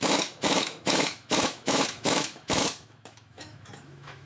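Pneumatic impact wrench firing in short repeated bursts, about two to three a second, driving the footrest-bracket bolts tight; it stops a little under three seconds in.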